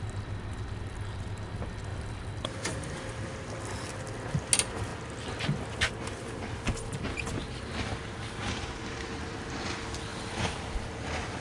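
Boat motor running steadily with a low rumble, and a thin steady whine on top from about two and a half seconds in. A few short sharp clicks and knocks come in the middle.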